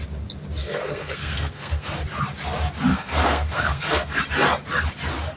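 A cloth rubbed by hand over a carpet: a faint series of brushing strokes, about two or three a second, starting about half a second in.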